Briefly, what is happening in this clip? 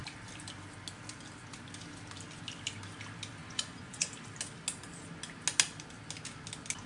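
Utensils clinking and scraping against a glass bowl and a frying pan as miso dissolved in dashi is stirred and poured into pork miso soup.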